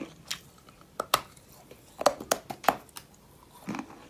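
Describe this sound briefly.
Dry white clay being bitten and chewed.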